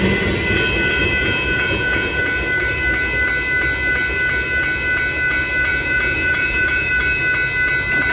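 Railroad grade-crossing warning bell ringing steadily while the signals flash, over the low rumble of a Union Pacific grain train moving away after clearing the crossing.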